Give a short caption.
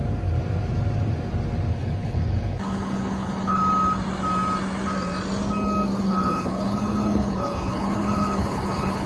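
Tractor diesel engine running steadily, heard from inside the cab.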